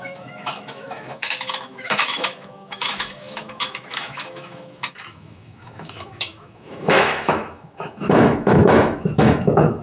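Light metal clicks and clinks of a bracket and bolt being fitted and tightened with a wrench, then louder knocks and scrapes of heavy wooden blocks being handled and set down on the workbench in the second half.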